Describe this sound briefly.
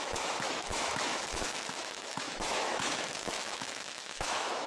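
Brothers 'Blonde Joke' 36-shot 500-gram fireworks cake firing its finale.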